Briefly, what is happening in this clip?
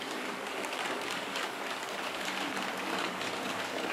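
Model railway trains running on the layout.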